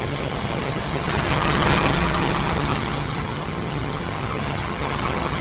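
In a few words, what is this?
sea waves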